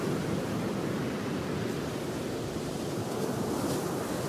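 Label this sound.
wind and surf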